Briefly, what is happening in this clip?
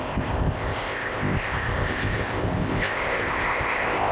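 Jet airliner's engines on approach, growing louder as the plane nears, with a faint whine over the noise, mixed with wind buffeting the microphone.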